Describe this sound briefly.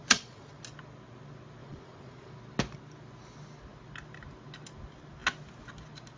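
Scattered light clicks and taps of a metal backplate being handled and set onto a graphics card.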